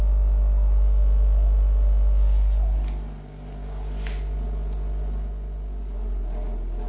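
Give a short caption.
Skar Audio VVX12 12-inch subwoofer in a 6th order bandpass enclosure playing a steady, very low sine test tone from a tone generator.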